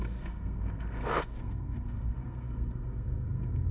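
Rustling, scraping handling noise over a steady low rumble, with one louder swish about a second in.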